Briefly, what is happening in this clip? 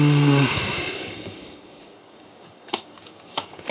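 Tarot cards being handled on a table.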